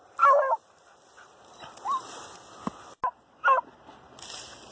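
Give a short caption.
Hunting hounds barking in quick runs of sharp barks at the mouth of an armadillo's burrow, baying at the quarry holed up underground. The runs come in clusters of three to seven barks, with short pauses between them.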